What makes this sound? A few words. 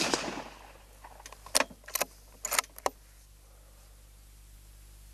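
rifle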